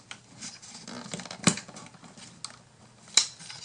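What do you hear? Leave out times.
Thin laser-cut wooden craft pieces being handled and fitted together by hand: light scraping and rubbing of wood on wood.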